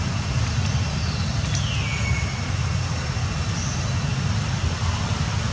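Steady low outdoor rumble, with one high call sliding down in pitch about one and a half seconds in.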